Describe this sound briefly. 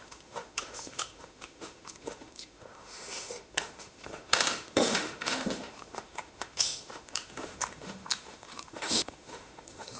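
Close-up eating sounds: biting into and chewing fried mutton nuggets.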